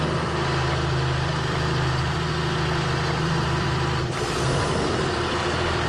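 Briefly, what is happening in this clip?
A John Deere 6920S tractor's six-cylinder diesel engine running steadily while it hauls a loaded grain trailer.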